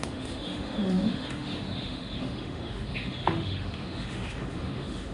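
Chickens in the background: a run of short, high, falling chirps throughout, with one low cluck about half a second in. A single sharp knock comes just past halfway.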